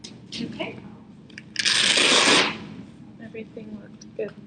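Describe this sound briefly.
Velcro of a blood pressure cuff torn open as it comes off the arm.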